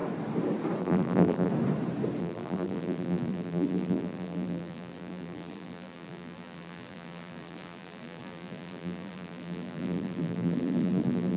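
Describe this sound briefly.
Thunder over steady rain.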